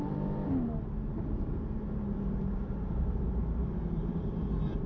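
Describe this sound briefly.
Car engine and tyre rumble heard from inside the cabin while driving at a steady speed.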